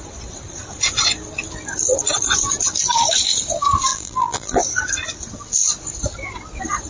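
A small spatula scrapes and clinks against a miniature black two-handled frying pan as a vegetable pancake fries in it. The scraping comes in bursts a little after the start, through the middle and again briefly about five and a half seconds in.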